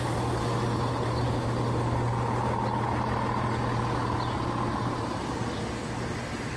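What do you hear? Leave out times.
EMR Regional diesel multiple unit running past over the crossing.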